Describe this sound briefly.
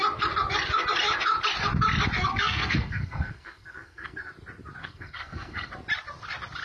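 Caged chukar partridges calling back and forth in a calling duel, a fast, dense run of repeated chuck notes.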